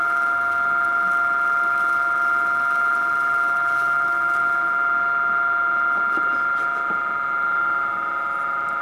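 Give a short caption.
The electric blower of a 12-volt portable seed winnower running, a steady high whine.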